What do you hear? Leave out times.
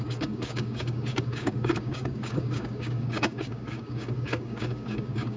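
A steady low mechanical hum.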